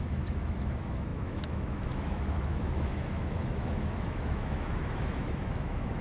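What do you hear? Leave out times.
Steady low rumble of road traffic.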